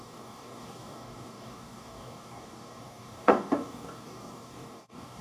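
A man drinking beer from a glass, heard mostly as quiet room tone, with two short sounds close together about three and a half seconds in.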